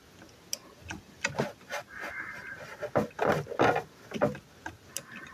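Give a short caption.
Screwdriver clicking, tapping and scraping against the plastic and metal chassis of a toy model train as it is taken apart, irregular sharp clicks with a few brief scraping passes.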